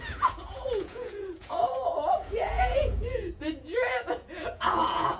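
Voices exclaiming and laughing, with no clear words.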